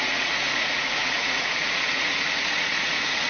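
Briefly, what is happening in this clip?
Sawmill band saw running and cutting lengthwise through a teak log: a steady machine noise with a high, even whine.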